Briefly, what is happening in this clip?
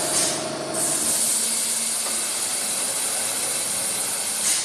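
Four-shaft tape slitting machine running.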